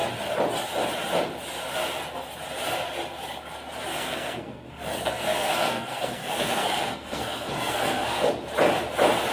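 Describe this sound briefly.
A long straightedge scraping across fresh cement plaster on a wall, in repeated uneven scraping strokes as the plaster is levelled.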